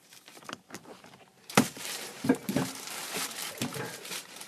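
Handling noise from a plastic blister-packed action figure on its card being moved about close to the microphone: a sudden rustle a little under two seconds in, then a few seconds of crinkling and rubbing with scattered sharp clicks.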